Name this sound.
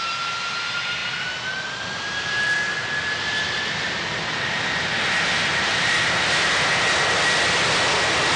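jet airliner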